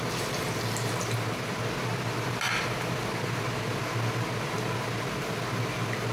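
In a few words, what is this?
cooking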